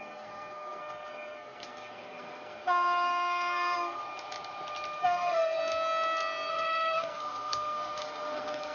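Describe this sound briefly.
Model train's DCC sound decoder (a modified ESU LokSound file for an Austrian Taurus electric loco) playing through the model's speaker: a steady electric whine.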